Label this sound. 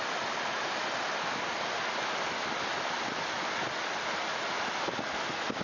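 floodwater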